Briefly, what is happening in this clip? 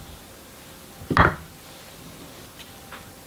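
A few short, light knocks of sunflower-seed bird-feeder cakes being set down in a wooden bowl, about six in all.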